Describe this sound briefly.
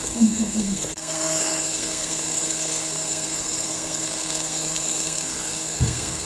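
Chopped onions frying gently in a nonstick pan: a faint, steady sizzling hiss over a low hum.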